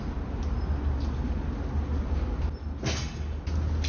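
Outdoor background: a steady low rumble, with a single short, high bird chirp about one and a half seconds in and a brief rush of noise about three seconds in.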